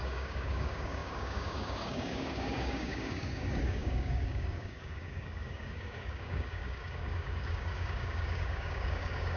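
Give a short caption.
Tractors driving past one after another, engines running with tyres on wet tarmac.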